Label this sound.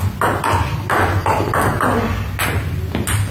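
table tennis ball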